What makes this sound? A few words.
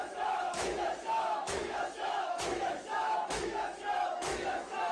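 chanting crowd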